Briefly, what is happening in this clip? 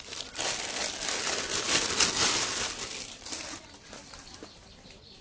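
Thin clear plastic bag crinkling and rustling as hands open it and pull rolled t-shirts out.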